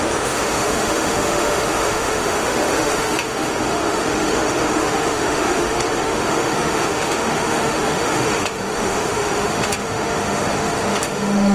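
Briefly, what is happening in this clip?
Automatic aluminium-can beer canning line running: empty cans clattering along the conveyors over the steady noise of the machinery.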